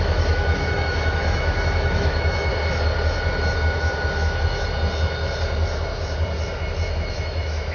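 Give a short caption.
Diesel freight locomotives passing close by: a steady, loud engine drone with a high whine over it and the rumble of wheels on rail.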